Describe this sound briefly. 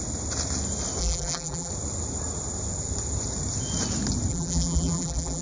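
Steady high-pitched chorus of insects, with a low rumbling haze underneath.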